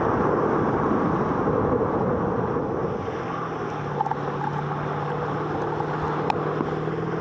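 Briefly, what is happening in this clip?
Water rushing and spraying against an action camera skimming just above a water ski and the boat's wake, with wind buffeting the microphone. Under it runs the steady drone of the towing boat's engine.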